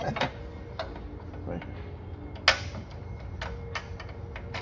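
Light clicks and taps of a small engine's recoil starter cover being handled and seated against its mounting bolt holes, with one sharper click a little under three seconds in.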